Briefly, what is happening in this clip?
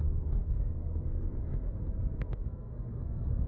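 Mini Cooper S turbocharged 2.0-litre four-cylinder engine heard from inside the cabin while driving, breathing through an aFe Power Magnum FORCE Stage-2 cold air intake with no cover fitted.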